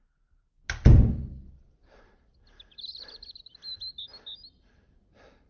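A heavy thump about a second in, then birds chirping briefly over soft, evenly spaced taps about two a second.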